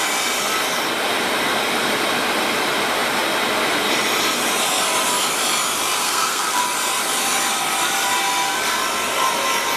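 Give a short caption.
Cup grinding wheel in a machine spindle grinding the floor of the rotor pocket in a cast automatic-transmission bell housing: a steady, even hiss of abrasive on metal with the spindle running, as the pocket is taken down to depth in hundredths of a millimetre.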